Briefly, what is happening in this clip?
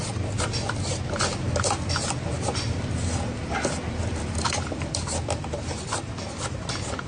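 Irregular clicks, knocks and scrapes of hands working plastic and rubber parts of a washing machine's drain valve, over a low steady hum.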